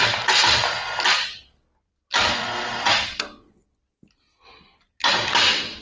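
Metal clanks and rattles from the hoisting gear as a hanging steel truck frame rail is shifted and levelled, coming in short bursts of sharp knocks about a second long with brief silences between.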